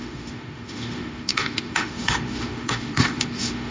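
A handful of sharp computer keyboard keystrokes, about five spaced irregularly through the second half, over a faint steady hum.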